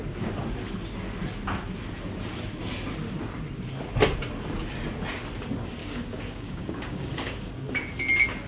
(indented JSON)
{
  "title": "Severodvinsk, Russia - shop TSIRKULNY",
  "date": "2013-01-06 16:06:00",
  "description": "shop TSIRKULNY.\nМагазин \"Циркульный\", атмосфера.",
  "latitude": "64.55",
  "longitude": "39.78",
  "altitude": "8",
  "timezone": "Europe/Moscow"
}